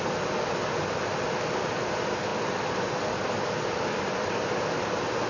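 Steady, even background hiss with a faint hum underneath. No distinct sound comes from the work itself.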